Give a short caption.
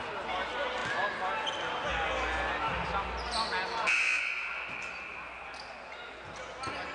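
Basketball game sounds on a hardwood gym court: a ball bouncing as it is dribbled and sneakers squeaking in short bursts, over the voices of players and spectators.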